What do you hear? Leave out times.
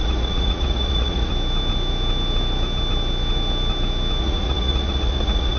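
Steady drone of an Extra 300L's six-cylinder Lycoming engine heard in the cockpit during a climb.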